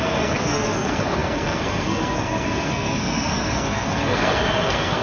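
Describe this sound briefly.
Motorised steel roller shutter lowering over a station ticket-gate entrance, its motor and slats running with a steady mechanical noise.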